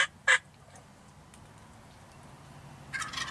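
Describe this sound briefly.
Wild turkey calls.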